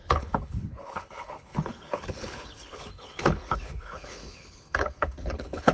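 Gutter-cleaning scoop on a long telescoping pole scraping and knocking along a rain gutter as it pushes out leaves and caterpillar droppings, with irregular sharp knocks.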